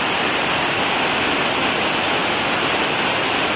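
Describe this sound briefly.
Steady rain pouring onto a concrete alley and the surrounding roofs and plants.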